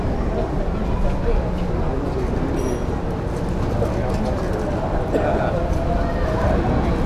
Via di Cavana, Trieste, Italy - monday early evening